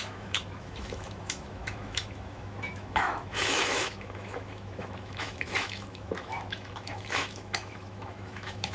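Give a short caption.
Close-miked eating of saucy instant fire noodles and boiled eggs: chopsticks clicking against ceramic plates, wet chewing and short sucking sounds.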